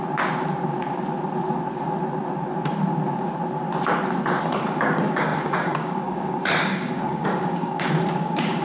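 Table tennis ball clicking sharply off bats and table in a rally, in quick runs of hits, the loudest hit about six and a half seconds in, over a steady hum.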